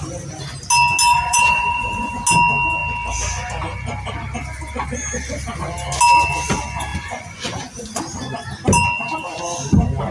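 A small metal bell ringing several times, in a quick cluster of strikes about a second in, again at two and a half seconds, and twice more later. Each strike rings on for a second or more.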